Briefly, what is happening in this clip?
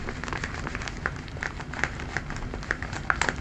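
Paper crinkling and rustling as hands handle and press the flaps of a homemade paper sticker book.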